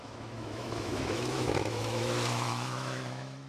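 Mitsubishi Lancer Evolution X rally car running flat out on a gravel stage. Its engine holds one steady high-revving note, with a hiss of tyres on loose gravel. The sound grows louder to a peak past the middle and then eases off as the car goes by.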